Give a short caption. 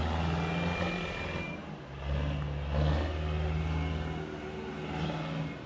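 Diesel engines of two tractors chained back to back and pulling against each other, revving hard under heavy load. The engine note dips briefly and surges back a few times.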